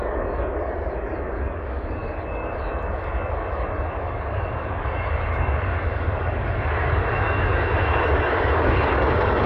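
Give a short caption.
Airbus Beluga A300-600ST taking off, its two General Electric CF6-80C2 turbofans at takeoff thrust.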